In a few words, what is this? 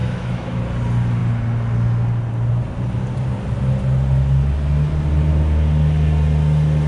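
vehicle engine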